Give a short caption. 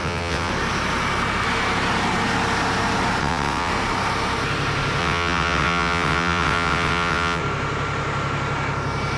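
Off-road 4x4 engine idling steadily.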